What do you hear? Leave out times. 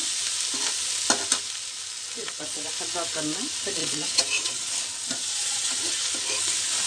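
Cauliflower and papaya frying in mustard oil in a metal karahi, sizzling steadily.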